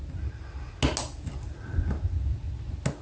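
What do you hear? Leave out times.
Lock pick working the pins of a euro profile cylinder under tension.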